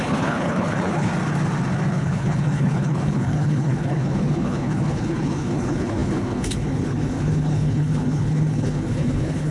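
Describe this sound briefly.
John Deere 8220 tractor's six-cylinder diesel engine idling steadily.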